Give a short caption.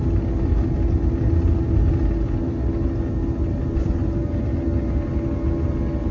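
Jet airliner heard from inside the cabin during the takeoff roll: engines at takeoff power with a steady drone, over a heavy low rumble from the wheels on the runway, as the plane nears liftoff.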